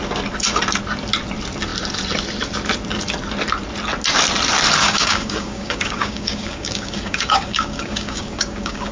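Close-miked eating sounds: wet chewing and lip smacks on Popeyes fried chicken, many small sharp clicks, with louder crunching for about a second near the middle.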